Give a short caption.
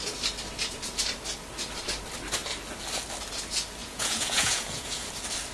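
A kitten batting and pouncing on crumpled clear plastic film: irregular crinkling and rustling with the patter of paws on a rug.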